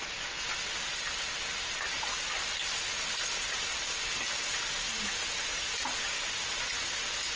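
Ground chilli, ginger and turmeric spice paste frying in oil in a wok: a steady sizzle with scattered sharp pops and crackles as the paste spatters.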